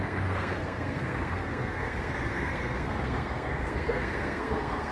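Steady noise of road traffic running along a city avenue, a continuous even hiss and rumble of passing cars.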